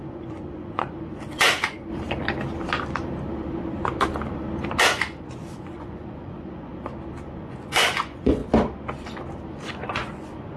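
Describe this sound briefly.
A handheld corner rounder punch snapping through paper sheets.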